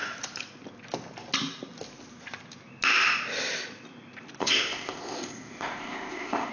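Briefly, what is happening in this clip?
Close-miked chewing of glazed pork ribs: wet mouth clicks and lip smacks at an uneven pace.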